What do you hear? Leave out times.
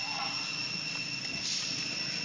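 A few short, soft chirping calls and scattered faint clicks while long-tailed macaques feed on lotus seed pods. Under them runs a steady high two-note whine and a low hum.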